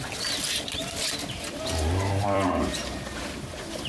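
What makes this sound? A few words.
cow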